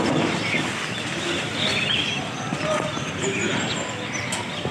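Scattered faint bird chirps over low outdoor background noise, after a short loud rush of noise that dies away in the first moments; a single sharp click about three seconds in.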